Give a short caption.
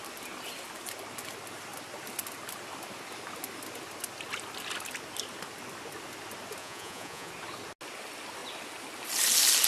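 Grubs frying in hot oil in a metal wok over a wood fire.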